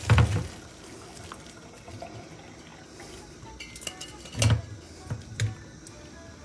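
Hot cooking water and boiled spleen poured from a steel pot into a plastic colander in a stainless steel sink: faint splashing and draining water, with a few dull knocks about half a second in and again around five seconds in.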